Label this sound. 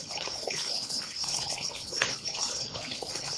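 digging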